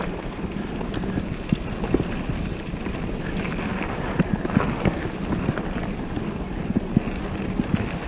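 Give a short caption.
Boardman mountain bike being ridden over a rough off-road track: steady tyre noise with many small knocks and rattles from the bumps, and wind on the microphone.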